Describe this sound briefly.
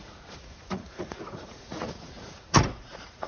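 Scattered rustles and light knocks as a wrapped body is shoved into a car's boot.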